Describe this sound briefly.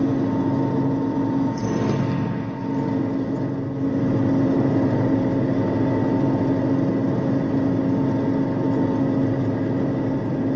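A 1974 John Deere 6600 combine running while harvesting soybeans, heard from inside the cab: a steady engine and threshing-machinery drone with a strong low hum.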